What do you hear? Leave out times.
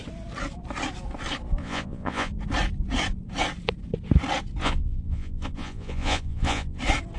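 Coconut meat being grated on a bench-mounted coconut scraper (kudkuran).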